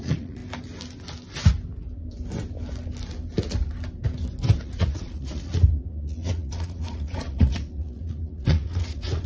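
A screwdriver being pushed and twisted into expanded polystyrene foam board to bore holes, giving a rapid, irregular series of scratchy crunches and crackles.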